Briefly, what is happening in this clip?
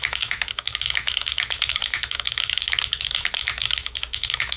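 Continuous typing on a Ji-Eun 60% custom mechanical keyboard with lubed, retooled Cherry MX Red linear switches, an aluminium plate, gummy O-ring mount and GMK keycaps: a dense, crisp patter of keystrokes.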